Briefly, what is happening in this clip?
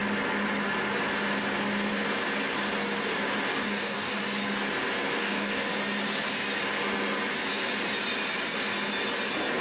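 CNC roll turning lathe cutting grooves into a steel roll: a steady, loud machining noise with a constant low hum, and a high squeal from the tool that comes and goes several times.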